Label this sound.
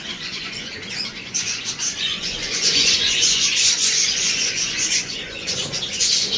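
budgerigar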